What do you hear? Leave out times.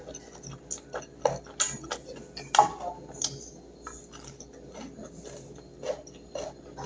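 A person chewing food with closed lips: a run of irregular small wet smacks and clicks, with a few sharper clicks among them.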